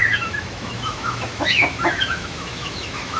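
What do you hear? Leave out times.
Young chickens cheeping, clusters of short, quick chirps coming in bursts several times with quieter gaps between.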